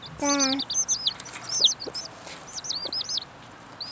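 Newly hatched chicks peeping in rapid, high, arching chirps, several at once. These are the calls by which a broody hen comes to recognise chicks as her own brood.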